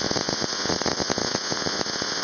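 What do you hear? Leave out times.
MIG/MAG welding arc laying a fillet weld on 2 mm sheet at 20 volts and 6 metres per minute of wire feed: a steady, dense crackle of many tiny rapid clicks.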